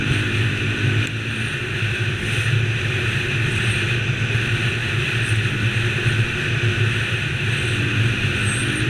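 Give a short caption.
On-board sound of a KTM LC4 single-cylinder four-stroke enduro motorcycle.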